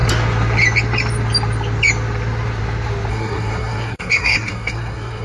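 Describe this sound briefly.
Small Komatsu crawler bulldozer's diesel engine running steadily as it travels, with short high squeaks from the steel tracks a few times.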